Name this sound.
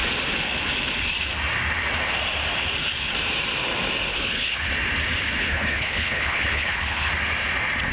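wind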